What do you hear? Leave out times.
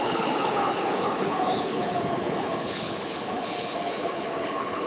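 Bombardier Talent 2 (DB class 442) electric multiple units at the platform.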